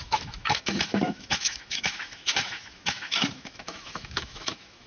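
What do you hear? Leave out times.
Bamboo and wooden sticks knocking and clattering against each other as they are handled and fitted into a frame.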